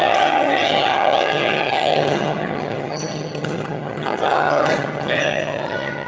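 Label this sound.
crowd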